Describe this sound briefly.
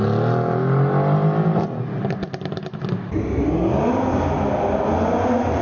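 Mercedes-AMG GT R's twin-turbo V8 accelerating away, its pitch rising.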